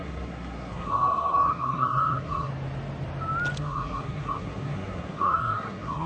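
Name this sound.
whistling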